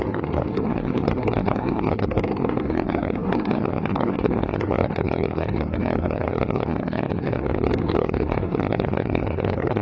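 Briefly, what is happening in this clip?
Off-road vehicle's engine running at a steady cruising speed while driving on a gravel road, with a constant low hum and a dense noise of tyres and wind over it.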